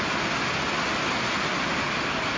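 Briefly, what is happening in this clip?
Steady rain and wind of a thunderstorm, an even rushing hiss.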